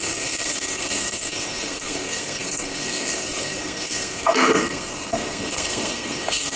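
Chopped garlic sizzling in hot oil in a nonstick frying pan, stirred with a wooden spatula, a steady high hiss. There is a sharp knock about four seconds in.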